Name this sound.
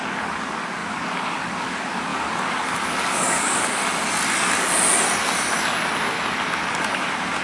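model train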